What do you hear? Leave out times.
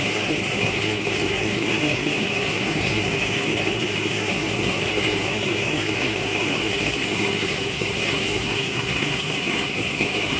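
Tractor engine running steadily at working speed, driving a mobile sawmill's saw.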